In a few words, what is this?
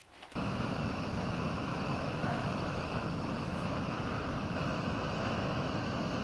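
camp stove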